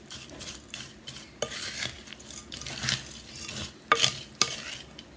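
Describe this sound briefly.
Wooden spatula stirring and tossing a dry mix of instant noodles, chickpeas and chopped vegetables in a glass bowl. It makes irregular scraping and rustling, with sharp clicks where the spatula strikes the glass.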